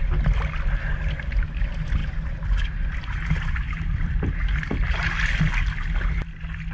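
Dive boat idling at the surface: a low, steady engine hum, with water slapping against the hull and a few light knocks as a diver climbs the stern boarding ladder.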